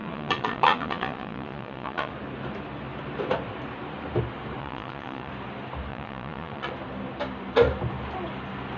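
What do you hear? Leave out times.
Dishes and kitchenware being handled at a sink.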